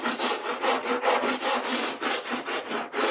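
Surform rasp scraping along glued-on wood blocks in quick, evenly repeated strokes, several a second, rounding their edges and shaving off excess cured polyurethane glue.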